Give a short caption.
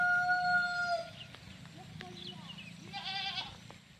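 Two long animal calls.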